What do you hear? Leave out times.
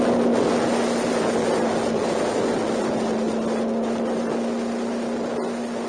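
Honda NC700's parallel-twin engine running steadily as the motorcycle cruises along the expressway, with wind rushing over the microphone.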